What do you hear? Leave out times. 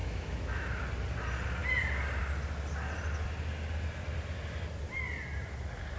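Outdoor city ambience.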